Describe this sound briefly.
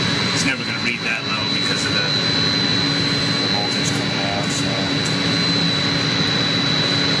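Water pump motor driven by a variable frequency drive (VFD), running steadily with a constant high-pitched whine over a steady hum.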